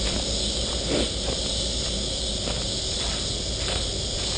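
Steady high-pitched chorus of insects in the woods, with soft footsteps on leaf litter at a walking pace.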